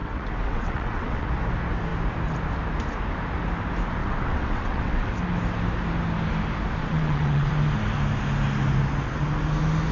Soundscapes > Urban
250327 2880 FR Subway and walk from suburbs to Paris
Taking subway and walking, from suburbs to Paris, France (binaural, please use headset for 3D effects). First, I’m walking on the way for the train station. One can hear some other people walking and chatting around me, with the noise of traffic from the surroundings in the background. Then, at about #1:50, I’m approaching and coming into the train station. One can hear more people walking and chatting, as well as the beeps and noise of the ticket gates, then the atmosphere of the platform. At #4:10, the Metro (subway) is approaching, then I’ll come in, while a warning announcement about pickpockets is broadcasted. During the travel, one can hear people chatting, train doors opening and closing at each station, and some announcements. At #11:40, I’ll exit from the train, at Charles de Gaulle – Etoile Station, then I’ll walk through the long corridors of this underground station for about 6 minutes.